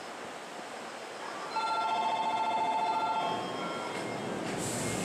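A station departure signal rings with a fast pulsing tone for about two seconds, over the steady hum of the standing electric train. A short hiss follows near the end.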